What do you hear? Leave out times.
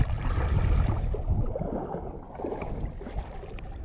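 Shallow sea water sloshing and splashing around a person wading and moving their hands through it, with wind buffeting the microphone as a low rumble.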